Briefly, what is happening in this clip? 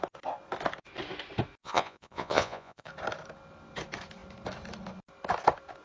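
Plastic clamshell packs of wax melts clacking and tapping against each other and a plastic organiser tray as they are slotted into rows, a quick irregular run of knocks.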